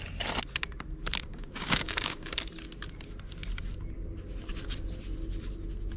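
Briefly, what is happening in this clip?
Scattered rustling, crinkling and light knocks from spice packets, a plastic jar and a steel plate being handled while raw chicken is seasoned, over a steady low hum.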